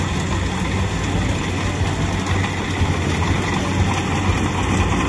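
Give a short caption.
Kubota rice combine harvester running steadily as it drives in, getting a little louder as it comes closer.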